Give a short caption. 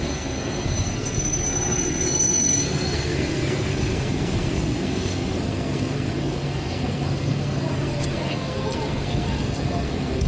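City street traffic dominated by buses.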